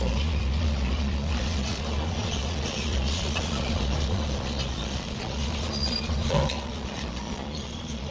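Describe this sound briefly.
Steady low drone of an engine running on the site.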